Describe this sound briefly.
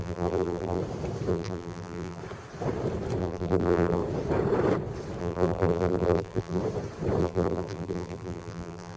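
Wind buffeting an outdoor camera microphone, a low rumble that surges and drops in gusts.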